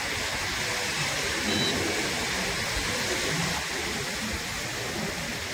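Steady outdoor noise: an even hiss with an uneven low rumble, with a short, faint high beep about one and a half seconds in.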